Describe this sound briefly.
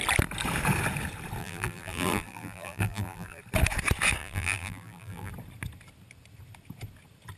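Pool water splashing and rushing around a kayak as it capsizes and is rolled back upright with hand paddles, in several loud, irregular bursts of splashing. Between the bursts the sound turns dull and muffled while the microphone is underwater.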